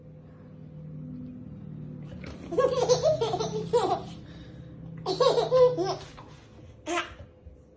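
Baby laughing: two bursts of belly laughter, about two and a half and five seconds in, and a short giggle near the end.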